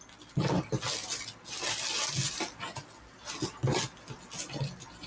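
Packaging rustling and crinkling as hands search through a shipping box, with sharper knocks about half a second in and again about three and a half seconds in.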